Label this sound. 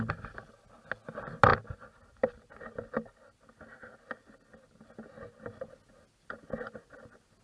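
footsteps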